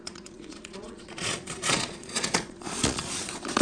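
Cardboard shipping case being handled and turned over, its packing tape being cut: a series of short rasping, tearing sounds with a few sharp knocks of the box on the table, the clearest about three seconds in.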